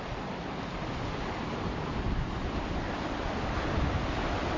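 Sea surf washing and breaking over a rocky shore, a steady rushing noise, with wind buffeting the microphone.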